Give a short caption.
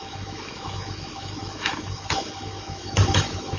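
Computer keyboard keys pressed in short, irregular runs of a few strokes.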